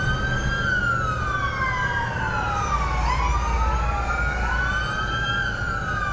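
Several fire engine sirens wailing together out of step, each tone rising and falling over a few seconds, over a low engine rumble.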